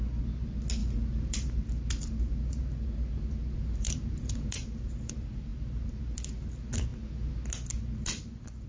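Steel lock pick clicking against the pin tumblers inside a Blossom BC04 brass padlock held under heavy top-of-keyway tension: about a dozen faint, sharp clicks at irregular intervals.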